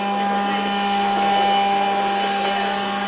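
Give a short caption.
A steady mechanical hum with several steady tones over a hiss, unchanging throughout.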